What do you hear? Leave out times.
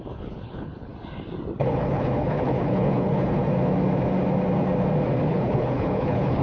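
Su-25 twin turbojet engines. First they are heard from the ground as the jets pass low, a rushing sound.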